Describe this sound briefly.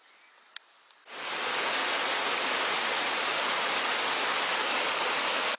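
Waterfall pouring.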